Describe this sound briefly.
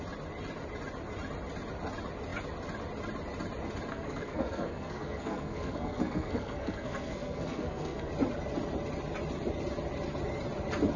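ALCO diesel locomotive hauling a loaded ballast train at walking pace, its engine running and growing louder as it approaches.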